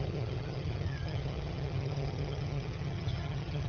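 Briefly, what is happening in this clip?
John Deere 4020 tractor's six-cylinder engine running at a low, steady speed as it drives slowly past close by.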